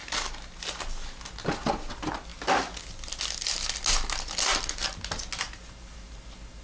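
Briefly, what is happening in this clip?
Hands unwrapping and opening a sealed Panini Select basketball card box.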